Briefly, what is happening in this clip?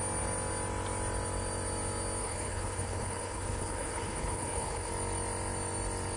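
Shrink-film packaging machine running steadily: an even mechanical hum with several steady high whines and no distinct knocks or strokes.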